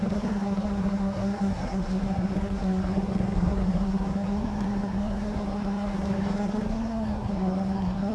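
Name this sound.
aircraft motor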